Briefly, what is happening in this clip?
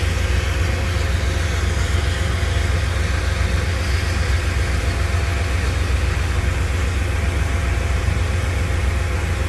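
Freight train with diesel locomotives: a steady low rumble with a few faint steady higher tones over it, unchanging throughout.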